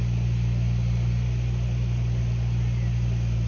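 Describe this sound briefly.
A steady low hum with no change in level or pitch, over a faint background hiss.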